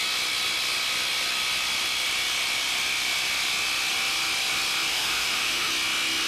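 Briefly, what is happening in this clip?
Ridgid R86012 18V brushless 1/2 in. mid-torque impact wrench driving a 1/2 in. by 8 in. lag screw into wood.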